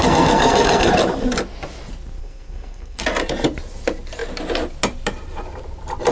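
Pfaff sewing machine stitching at a fast, even rate, stopping about a second in. A few light clicks and rustles follow as the fabric is handled and threads are snipped with scissors.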